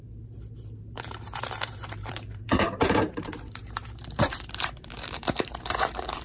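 Foil Pokémon booster pack wrapper crinkling and being torn open, with the loudest sharp tearing about two and a half seconds in, then more crinkling as the pack is worked open and the cards are pulled out.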